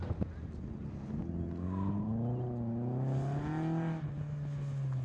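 Nissan 240SX engine pulling hard during an autocross run. Its pitch climbs for about two and a half seconds, then eases off about four seconds in. A short sharp knock comes near the start.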